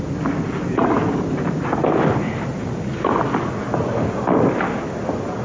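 Tennis ball struck back and forth by rackets in a clay-court baseline rally: four sharp hits about a second apart over steady background noise.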